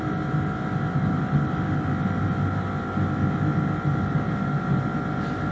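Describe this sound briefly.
Thermwood 5-axis CNC router moving its gantry and head on Siemens 1FT5 servo motors at about half speed. It makes a steady mechanical hum with several steady whining tones over it.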